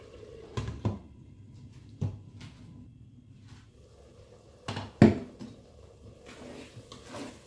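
Glass pot lid knocking and clinking on a stainless-steel pot, several sharp knocks with the loudest about four and a half seconds in. Then, about a second and a half later, a wooden spoon stirring and scraping thick, caked egusi in the pot, with a soft hiss from the hot pot.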